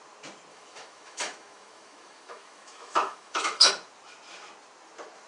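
Scattered short clicks and light knocks from hand work on electrical cable and a blue plastic electrical box nailed to a wall stud, with the loudest run of four quick knocks about three to four seconds in.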